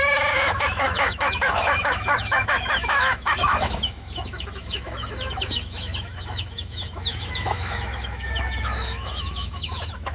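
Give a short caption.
Gamefowl chickens clucking.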